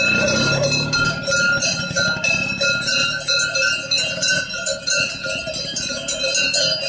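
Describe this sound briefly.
Many cowbells worn by a herd of walking cattle, clanging and jangling together without a break, their ringing tones overlapping.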